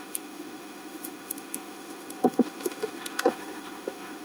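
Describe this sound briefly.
Light plastic clicks and taps from handling a model locomotive's motor truck and rubbing it with a cotton swab, coming in small clusters, with one sharper knock late on.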